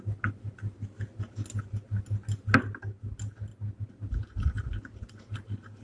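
Wire whisk beating a Milo, sugar and hot-water paste in a glass bowl, the wires clicking against the glass about four or five times a second, with one louder knock about two and a half seconds in.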